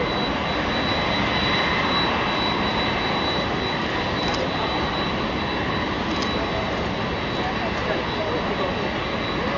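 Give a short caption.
Boeing 747-400 airliner's turbines running during pushback, a steady high whine over a broad even rumble.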